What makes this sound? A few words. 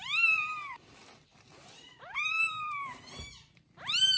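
kitten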